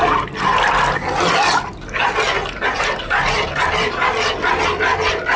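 A metal spoon stirring and scraping a thin milk-and-starch mixture around a granite-coated pan, a quick run of wet scrapes and swishes. It is being stirred constantly as it heats, so the starch does not catch or set in lumps.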